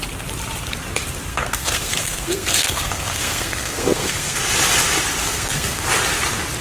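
Dry leaf litter rustling and crackling underfoot over a steady outdoor hiss, with a sharper snap about two and a half seconds in.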